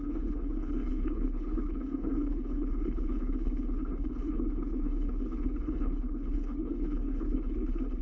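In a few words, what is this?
boat engine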